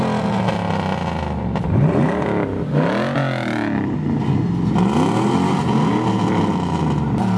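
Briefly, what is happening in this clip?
Hot rod engines being revved again and again, each throttle blip sweeping the pitch up and letting it fall back, several engines overlapping.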